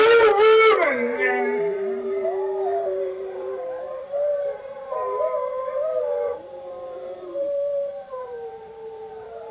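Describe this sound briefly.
Five-month-old Northern Inuit dog puppy howling.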